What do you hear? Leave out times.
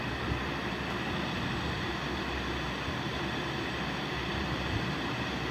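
Steady background hum and rumble with a low mains-type hum underneath, unchanging throughout.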